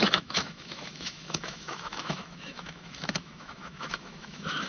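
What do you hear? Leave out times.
A knife and hands digging and prying in soil and dry leaf litter around the base of a large mushroom clump.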